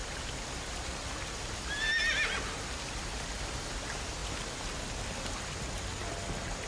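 Steady rush of river water, with a horse whinnying briefly, a short high wavering call, about two seconds in. A single sharp click comes near the end.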